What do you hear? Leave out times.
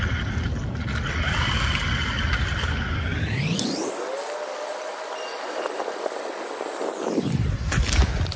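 Electric motor of a radio-controlled buggy whining steadily as it drives away across a concrete floor.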